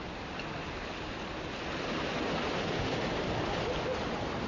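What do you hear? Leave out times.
Sea waves washing in and breaking against jetty rocks, with wind on the microphone.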